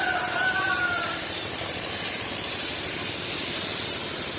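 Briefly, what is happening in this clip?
Steady outdoor background noise.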